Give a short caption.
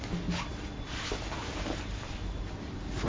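A fabric backpack being unzipped and rummaged through.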